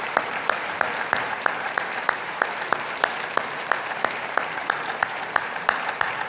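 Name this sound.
applause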